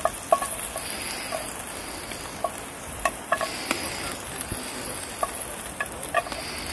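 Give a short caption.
Light, irregular crisp ticks and snaps as an onion is cut in the hand with a knife and the small pieces drop into a pan.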